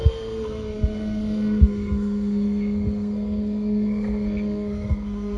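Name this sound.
RC airplane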